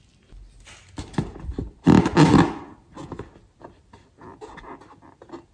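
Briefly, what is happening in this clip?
Thick, wet slime ingredients gushing from a cut balloon into a glass bowl and being stirred, heard as wet squelching in separate bursts with quiet gaps between them.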